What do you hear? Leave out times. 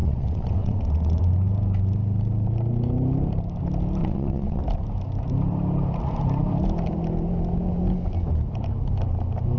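Subaru WRX STI's turbocharged 2.5-litre flat-four heard from inside the cabin, driven hard: the engine revs climb and fall again and again as the driver accelerates, lifts and shifts.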